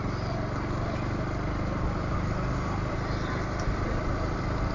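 Motorcycle riding along at a steady speed: an even, low rumble of engine and road/wind noise with no sudden changes.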